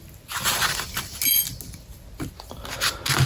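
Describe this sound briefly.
A steel circlip being worked onto a stub axle with circlip pliers and slid down the shaft into its groove: irregular metallic clicks, knocks and scrapes.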